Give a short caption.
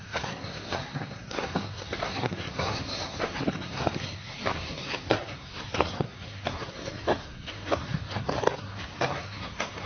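Footsteps of a person walking over dry dirt and stubble at an unhurried pace.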